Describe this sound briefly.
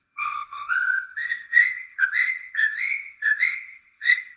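Cockatiel whistling a long string of quick, clear notes that slide up and down, in phrases broken by short pauses.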